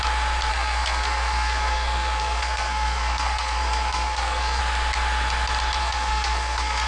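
Typing on a computer keyboard: irregular, scattered keystrokes as a web address is entered, over a steady electrical hum with a faint constant tone.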